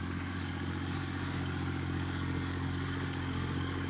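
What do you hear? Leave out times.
Kubota L39 tractor-loader-backhoe's four-cylinder diesel engine running under load as the front bucket works dirt.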